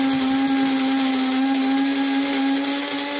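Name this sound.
blender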